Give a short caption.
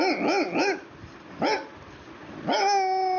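A man imitating with his voice a dog running up.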